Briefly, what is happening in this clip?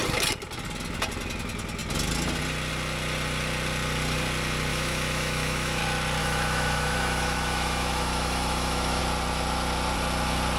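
Champion 3650-watt portable generator (model 100216) being pull-started: a couple of recoil-starter pulls.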